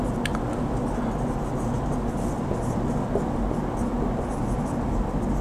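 Marker pen writing on a whiteboard: quiet squeaks and scratches of the felt tip as words are written, over a steady low room hum.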